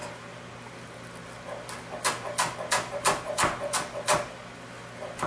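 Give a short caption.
Chef's knife chopping chives on a plastic cutting board.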